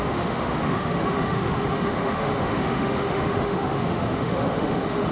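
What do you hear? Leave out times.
Industrial laundry machinery running: a steady, loud mechanical drone with a faint steady whine through it.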